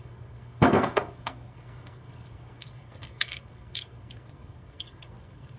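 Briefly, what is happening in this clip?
Hand tools being handled against metal.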